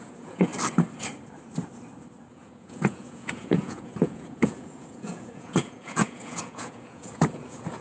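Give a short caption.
Rubber-soled high-top sneakers shifting and tapping on wooden deck boards: a string of light, irregular knocks and scuffs.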